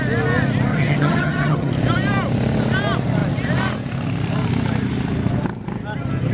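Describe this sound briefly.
A mini bike's small engine running steadily as it rides by, with people shouting and talking over it.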